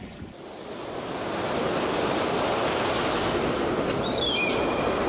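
Sea surf washing steadily, swelling up over the first couple of seconds. A few short, high bird chirps come in near the end.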